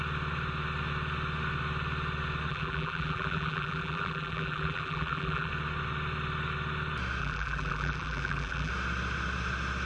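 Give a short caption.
Nanchang CJ-6A's nine-cylinder radial engine and propeller running at high power, heard from inside the cockpit, through the takeoff and climb. The sound is loud and steady.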